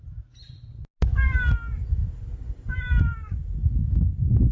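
A white kitten meowing twice, two short calls that dip slightly in pitch, about a second and a half apart, over a low rumble.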